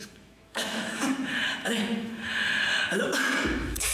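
A gagged man's muffled laughing and gasping breaths through the cloth over his mouth, after a quiet start. A sharp hiss-like burst comes near the end over a low rumble.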